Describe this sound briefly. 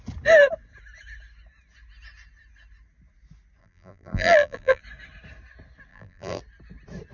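Two women laughing almost silently, so hard that no words come: a few short breathy bursts of laughter with quiet gaps between them.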